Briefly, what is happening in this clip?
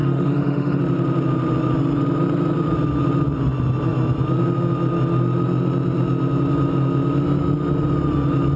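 Mini quadcopter's electric motors and propellers buzzing, heard from a camera mounted on the craft. The pitch wavers up and down as the throttle changes.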